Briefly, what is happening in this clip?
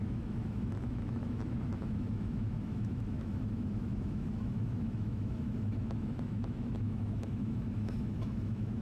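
Airbus A380 cabin noise during the climb after takeoff, heard from a rear economy seat: a loud, steady low drone of the four engines at climb thrust mixed with the rush of airflow past the fuselage.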